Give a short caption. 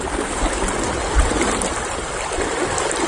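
A spate river in flood, rushing and swirling against the legs of an angler wading in it.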